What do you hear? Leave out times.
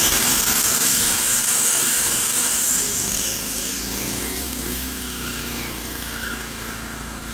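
Inverter generator engine running under load. An electric machine plugged into it spins up with a rising whine, is switched off and winds down with a falling whine.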